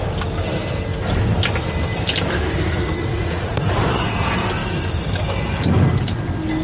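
Used gear oil trickling in a thin stream from a truck transmission's drain hole into a plastic drain tub, the drain stage of a transmission oil change. A single sharp click about four seconds in.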